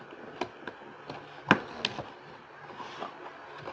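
Cardboard box being opened by hand, the lid lifted off with a few sharp knocks and taps of cardboard, the loudest a little before halfway through.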